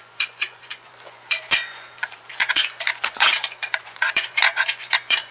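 Steel flat-bar muffler bracket clinking and tapping against metal as it is worked onto a mounting bolt: irregular sharp clicks, sparse at first and coming much faster in the second half.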